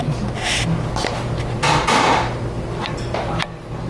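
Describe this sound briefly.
Scattered sharp clicks and brief rustling noises from handling.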